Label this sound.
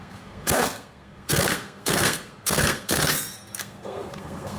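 impact wrench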